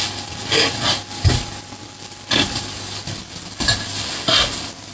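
A handful of light, separate clicks and knocks of plates and serving utensils at a kitchen counter as food is served onto plates.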